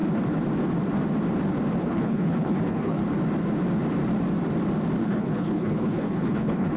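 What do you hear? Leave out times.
Steady cabin roar of a Boeing 737-200's Pratt & Whitney JT8D turbofan engines at taxi power, heard from a seat right beside the engine. The noise is even throughout, with no spool-up.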